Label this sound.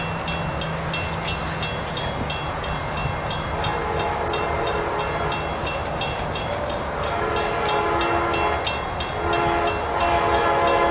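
train horn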